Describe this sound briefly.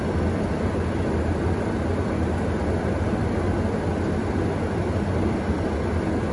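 Steady cockpit noise of a small airplane in its climb after takeoff: the even rush of engines and airflow, with a low hum and a faint steady whine.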